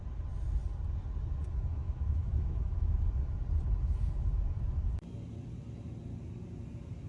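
Low road and engine rumble inside a moving car's cabin. About four and a half seconds in it cuts off sharply to a quieter, steady hum.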